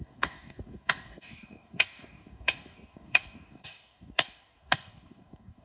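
Wooden stakes being pounded into the ground: about ten sharp knocks, roughly one every two-thirds of a second, a few of them followed by a brief ringing tone.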